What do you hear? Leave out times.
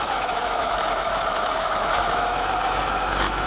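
Axial Wraith RC truck's electric motor and two-speed gearbox, set in high gear, whining as it drives over dirt and grass.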